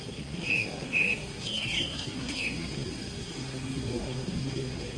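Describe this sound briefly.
Outdoor ambience.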